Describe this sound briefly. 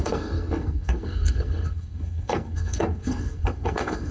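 Scattered light clicks and rattles of two control cables and their metal clamp being pressed and squeezed together by hand on the engine, over a faint low rumble.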